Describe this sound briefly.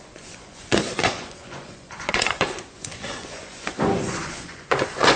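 Picture frames being handled, with a scattered series of sharp knocks and clicks as they tap against each other and are set down.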